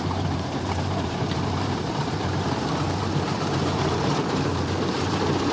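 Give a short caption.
Kubota DC-70 combine harvester running steadily as it cuts and threshes rice, its engine giving a continuous low hum.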